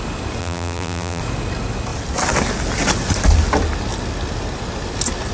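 Mouth noises of someone biting into and chewing a bacon-wrapped Twinkie. A run of short sharp clicks comes about two and a half seconds in, and one more comes near the end.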